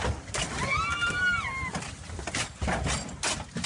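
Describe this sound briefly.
Knocking and rattling in an open safari vehicle as an elephant closes in, over a low rumble.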